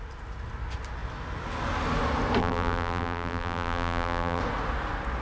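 Road traffic noise: a steady low rumble, with a vehicle's tyre and engine noise swelling about one and a half seconds in and staying up. There is a light knock near the middle.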